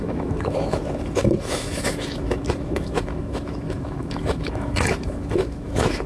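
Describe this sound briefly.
Close-up chewing and crunching of rice, fried chicken and raw onion eaten by hand, with many small wet mouth clicks.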